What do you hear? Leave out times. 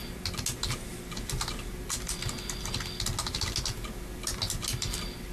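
Typing on a computer keyboard: faint irregular key clicks over a low steady hum.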